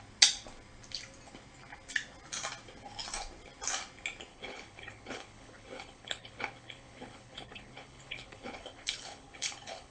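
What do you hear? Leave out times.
Close-miked chewing of a person eating chicken wings and breaded onion rings: faint, irregular crunches and mouth clicks, with a few sharper crunches.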